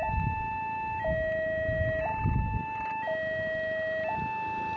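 Railway level-crossing warning alarm sounding a two-tone signal, alternating high and low about once a second, warning of an approaching train. Dull low thumps sound underneath.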